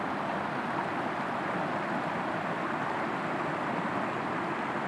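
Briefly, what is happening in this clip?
Creek water cascading over rock ledges in small waterfalls: a steady rushing noise.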